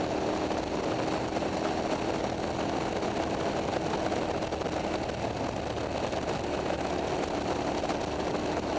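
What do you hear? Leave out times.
KTM 990 SMT's V-twin engine with a LeoVince exhaust running steadily at a slow, even cruise, heard from aboard the bike, its pitch holding almost constant throughout.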